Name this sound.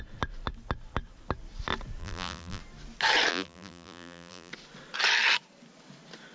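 knocking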